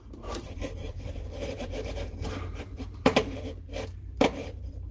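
Handling noise: hands rubbing and shuffling, with three sharp clicks, over a low steady hum.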